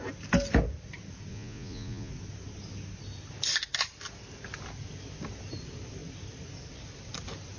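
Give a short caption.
Scattered knocks and clunks of gear handled in a car's cargo area: a plastic cutting board laid down and a beer can taken from a portable fridge.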